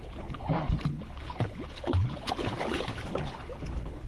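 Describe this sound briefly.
Small boat's outboard motor running low and steady while water splashes and slaps irregularly around the hull.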